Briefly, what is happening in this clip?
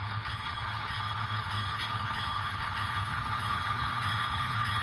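Model diesel locomotives running on a layout, a steady whine over a low rumble that grows louder as the train approaches.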